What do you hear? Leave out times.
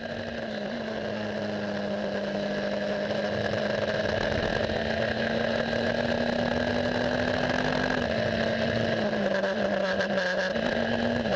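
Racing car engines running at high revs, their pitch stepping up and down with gear changes.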